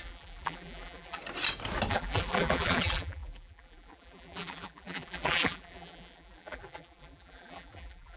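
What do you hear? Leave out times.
Close handling noise: rustling and scraping with many small knocks and clicks as things are pushed and gripped in a cramped space, busiest in the first two thirds.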